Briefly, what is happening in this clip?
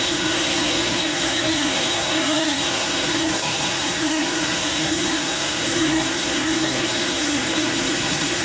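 Electric air blower running steadily with a constant hum, pushing air through a hose into the pontoons of an inflatable boat lift.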